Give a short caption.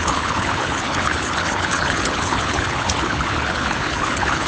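Deps NZ Crawler Jr. topwater lure crawling across the surface on the retrieve, its wings paddling the water in a steady splashing gurgle.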